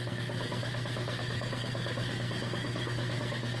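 Borg Warner Velvet Drive 71C-series marine transmission spinning on a test stand, the drive running steadily with an even, rapid mechanical pulse over a low hum.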